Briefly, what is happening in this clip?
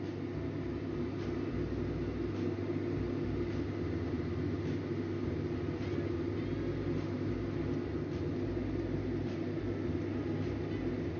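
A steady low mechanical hum.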